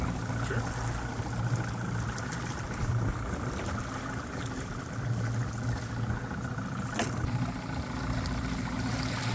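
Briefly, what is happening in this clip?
Outboard motor running steadily at trolling speed, an even low hum.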